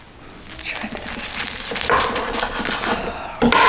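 A knife cutting through a nori-wrapped sushi roll on a wooden chopping board: a run of small crackles as the seaweed wrapper gives, then one sharp knock near the end as the knife is set down on the board.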